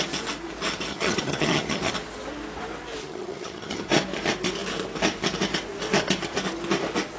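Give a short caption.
Paintbrush scratching and rubbing over a stretched canvas in runs of short quick strokes as oil paint is laid on.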